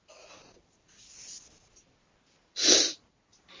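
A person breathing close to the microphone: two faint breaths, then one short, sharper breath about three seconds in.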